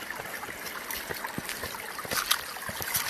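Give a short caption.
Stream water cascading over a waterfall's rock slab, a steady rush with many close trickles and droplet splashes.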